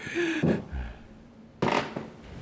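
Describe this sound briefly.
A few separate sharp clicks and knocks.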